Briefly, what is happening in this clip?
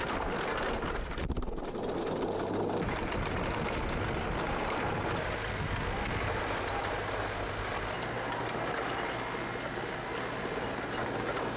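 Diesel engines of a log truck and a Takeuchi mini excavator running.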